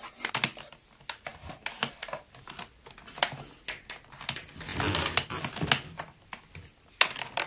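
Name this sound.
handling noise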